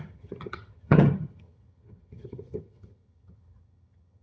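Sharp plastic snaps and clicks of screwdrivers prying at the tabs holding the cap on a Porsche 944 air/oil separator, as the cap is worked loose. The loudest snap comes about a second in, followed by scattered lighter clicks and taps.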